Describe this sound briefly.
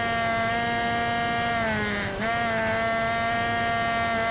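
Small brushless electric motor (Turnigy 2835 2700 kV) and propeller of an EasyStar RC plane running steadily in flight, a high whine.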